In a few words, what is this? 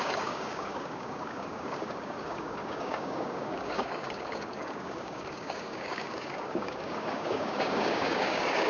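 ocean waves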